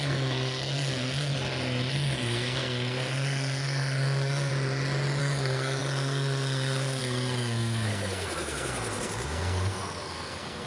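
Ford tractor's diesel engine running flat out under heavy load while pulling a weight-transfer sled, holding a steady pitch. About eight seconds in the engine is dragged down, its pitch falling and then wavering as the sled's load overcomes it, while a faint high whine falls away.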